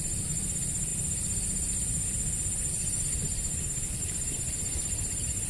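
Steady, high-pitched insect chorus over a low, even rumble.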